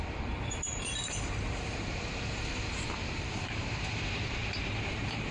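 Light metallic clicks and clinks from a steel T-handle hex key handled against the metal bolt and hinge parts of an electric scooter's folding mechanism. There is a small cluster about half a second in, then single clicks scattered a second or so apart.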